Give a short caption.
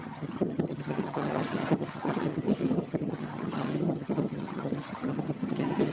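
Wind buffeting the microphone in uneven gusts, over water rushing and splashing along the plastic hull of a WindRider 16 trimaran under sail.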